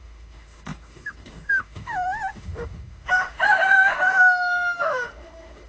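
Pungsan dog puppy whining in a few short high squeaks, one of them wavering, then giving one long high howl of about two seconds that falls off at the end.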